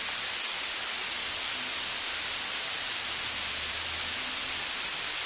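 Steady, even hiss of recording noise with nothing else heard.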